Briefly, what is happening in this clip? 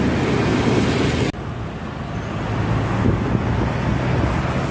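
Road traffic noise: motor scooter and car engines running along the road, heard from a moving bicycle as an even, steady rush.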